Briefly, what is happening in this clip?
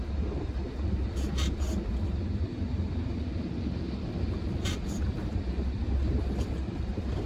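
Truck engine and road noise heard from inside the cab while driving: a steady low drone.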